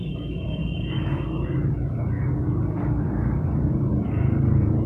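Low rumble of a passing motor vehicle, building up and loudest near the end. A thin high tone fades out in the first two seconds.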